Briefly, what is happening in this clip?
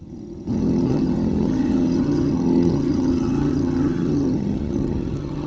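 Enduro dirt bike engine being ridden hard, its revs rising and falling constantly as the throttle is worked, heard from the rider's helmet.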